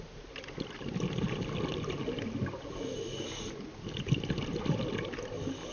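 Scuba regulator breathing heard underwater: a hissing inhale with a high whine about three seconds in and again near the end, and a low bubbling rumble of exhaled air in between.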